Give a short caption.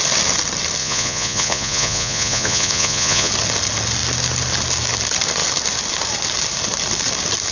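Steak sizzling steadily on a grate set directly over a chimney starter of blazing lump charcoal, a constant hiss with faint crackles.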